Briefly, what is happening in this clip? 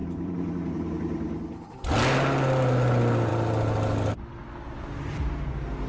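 Chevrolet Corvette V8 exhaust revving.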